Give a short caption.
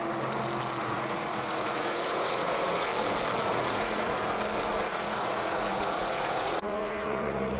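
1960s GT and sports-racing cars accelerating one after another out of a corner at full throttle. Their engine notes rise and fall through the gears, and the sound changes abruptly between passes.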